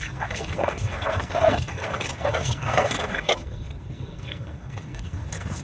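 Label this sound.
dog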